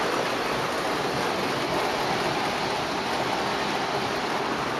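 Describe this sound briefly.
O-gauge model train running on the layout's track, a steady rushing rumble of wheels on rail.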